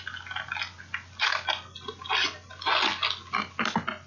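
Foil wrapper of a Panini Classics football card pack crinkling and tearing open in a run of irregular crackles, as the stack of cards is pulled out of it.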